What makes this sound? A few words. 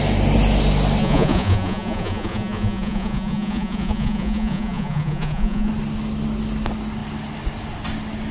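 fire engine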